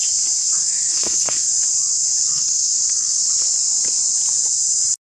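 Steady high-pitched chorus of insects, with scattered faint ticks and rustles beneath it; the sound cuts out for a moment near the end.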